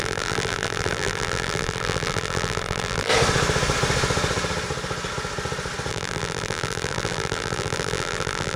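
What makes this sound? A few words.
sawmill engine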